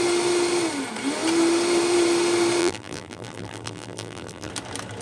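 Vitamix Total Nutrition Center blender running, grinding banana, milk and almonds into a drink. The motor's steady whine dips briefly once about a second in. About two and a half seconds in it drops to a quieter, crackly whir with many small clicks.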